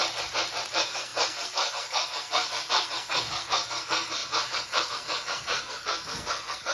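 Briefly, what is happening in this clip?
Bachmann HO-scale Pennsylvania Railroad K4 steam locomotive model running, its onboard sound playing steady, quick, evenly spaced steam chuffs over a faint low hum from the model's motor.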